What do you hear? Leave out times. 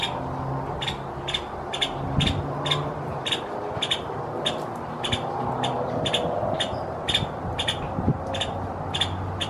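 Nuttall's woodpecker calling.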